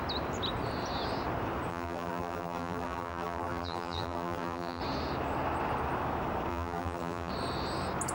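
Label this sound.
meadow bunting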